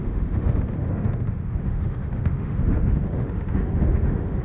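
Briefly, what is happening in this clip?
Wind buffeting the microphone of a camera on a moving road bike: a steady low rumble with road and tyre noise and scattered short clicks.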